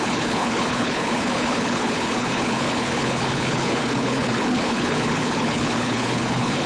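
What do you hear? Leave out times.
Loud, steady hiss with a constant hum from a poor-quality old sermon recording, with no speech heard.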